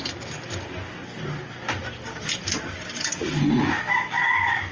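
Light metallic clicks and taps of hand tools on a Honda Click 125's exposed rocker arms and valve adjusters during a valve clearance adjustment. About three and a half seconds in, an animal call starts and lasts over a second.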